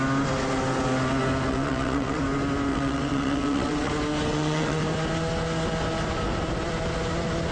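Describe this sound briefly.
Rotax 125 cc two-stroke kart engine heard onboard at full throttle, its pitch climbing steadily along a long straight.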